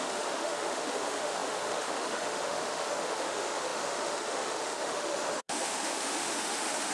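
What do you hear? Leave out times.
Hot spring water from the Yubatake pouring off its wooden chutes into the pool below in a loud, steady rush.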